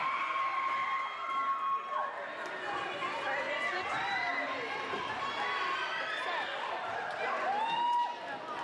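A crowd of young voices shouting and cheering together, many at once, with several long held high calls near the start and again near the end.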